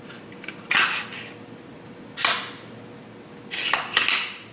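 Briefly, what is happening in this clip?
Metal parts of an STG U9 rifle clicking and snapping together as it is reassembled by hand, with sliding and light clicks between sharper clacks.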